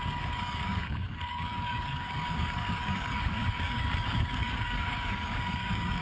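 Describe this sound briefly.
Vaterra Twin Hammers RC truck driving through grass, heard from a camera mounted on the truck: its electric motor and gears whine under a steady rush of noise, with a thin steady high tone.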